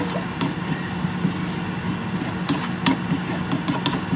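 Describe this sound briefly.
Plastic spatula stirring thick liver and potato curry in a nonstick pan: irregular light taps and scrapes against the pan, over a steady low hum.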